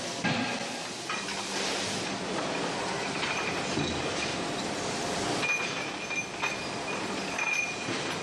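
Automatic feeding conveyor of an electric furnace running, a steady metallic rattle and clatter of its chain and steel billets, with a high squeal coming and going from the middle onward.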